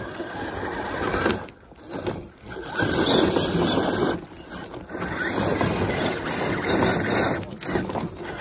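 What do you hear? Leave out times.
Reely Raven RC crawler's electric motor and drivetrain running in spurts as it crawls over rough ground, cutting out briefly several times.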